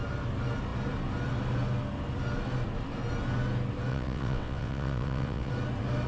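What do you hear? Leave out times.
Valtra N 121 tractor's four-cylinder diesel running steadily under mowing load, heard from inside the cab as an even drone.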